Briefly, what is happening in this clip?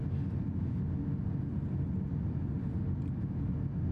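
Cabin noise of an Airbus A350-900 taxiing, heard from a passenger seat: a steady low rumble with a steady whine from its Rolls-Royce Trent XWB engines at taxi power.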